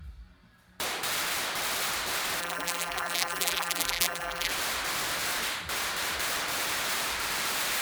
Daren St., Tamsui Dist., New Taipei City - walking in the Street
Traditional temple festivals, Firecrackers sound, temple fair
16 April 2017, 10:13